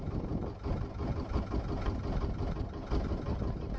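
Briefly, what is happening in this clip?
Small wooden tour boat's engine running steadily under way, a continuous low-pitched drone.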